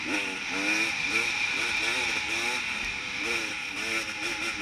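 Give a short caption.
Enduro dirt bike engine revving up and dropping back over and over as the throttle is opened and closed.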